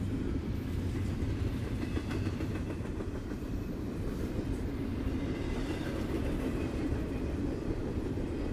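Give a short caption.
Double-stack intermodal freight train's container well cars rolling past on steel wheels: a steady, loud low rumble of wheels on rail.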